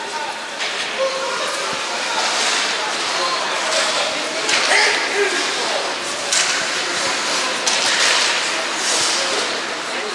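Ice hockey game in a rink: a steady hiss of background noise with distant crowd voices and shouts, broken by a few sharp clacks from sticks and puck.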